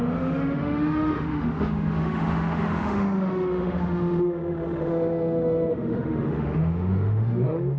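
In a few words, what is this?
car engine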